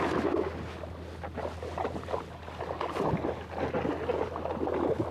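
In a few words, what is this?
water splashing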